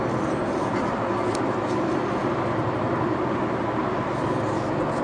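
Steady engine drone and road noise inside a van's cabin while it drives along the road, with one short click about a second in.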